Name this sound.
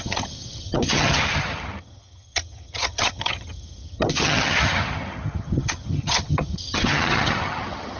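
rifle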